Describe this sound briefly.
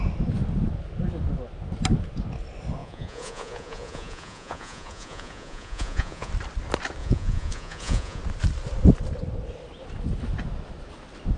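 Compound bow shots at foam 3D targets: sharp snaps of the string releasing and arrows striking, with rumbling wind and handling noise on the microphone between them.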